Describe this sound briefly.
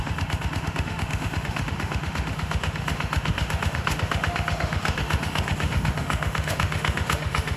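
Single-cylinder diesel engine of a two-wheel walking tractor running steadily under load while ploughing, its rapid firing beats unbroken.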